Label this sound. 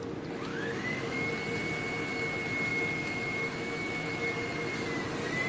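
machine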